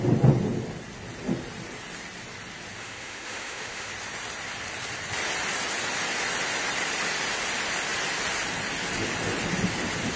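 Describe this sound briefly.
Thunderstorm: rain falling on a translucent corrugated plastic patio roof.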